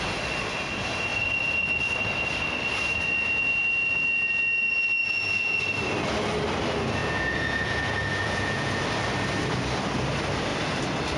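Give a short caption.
Loaded autorack freight cars rolling past close by: a steady rumble of steel wheels on rail.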